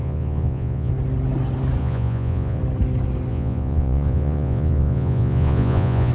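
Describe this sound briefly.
Boat engine running at a steady, low hum.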